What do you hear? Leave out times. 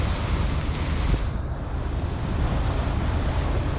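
Boat under way: a steady engine rumble mixed with water rushing past and wind buffeting the microphone.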